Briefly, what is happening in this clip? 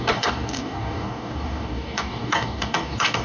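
Metal keys being handled and set down on a shelf: about a dozen sharp, irregular clicks and clacks.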